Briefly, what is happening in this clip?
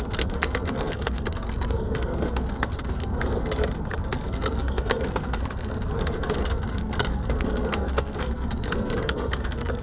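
Hail pelting a car's roof and windshield, a dense clatter of hard strikes over steady road rumble from the moving car.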